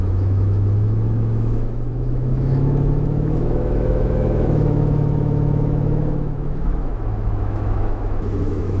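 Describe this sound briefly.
2004 Jaguar XKR's supercharged 4.2-litre V8 running on the road, heard from inside the cabin.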